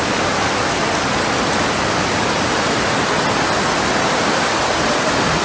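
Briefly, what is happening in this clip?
Steady, even rushing of floodwater surging through a parking garage.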